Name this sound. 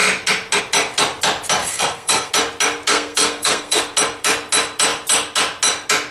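hammer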